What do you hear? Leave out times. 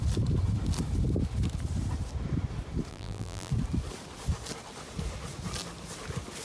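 A pony cropping grass: a long run of short, faint tearing clicks as it bites and pulls at the turf.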